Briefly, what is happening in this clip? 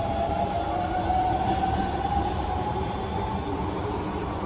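Osaka Metro 66 series subway train heard from inside the car as it gathers speed in a tunnel: the traction motors whine in tones that glide slowly upward, under a running rumble with clicks from the wheels.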